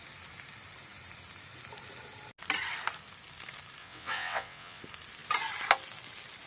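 Chopped vegetables sizzling in oil on a large iron tawa over a wood fire, with shredded cabbage dropped in. In the second half a metal spatula stirs and scrapes them in several short, louder strokes.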